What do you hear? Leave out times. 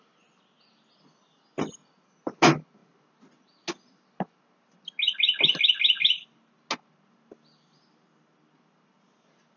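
A bird giving a rapid chattering trill in three short runs, among scattered sharp clicks and knocks.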